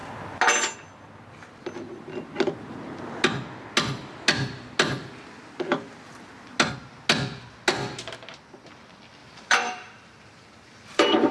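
Hammer blows on the motor bracket at an old boat's transom: about a dozen sharp, irregularly spaced strikes, a few of them ringing.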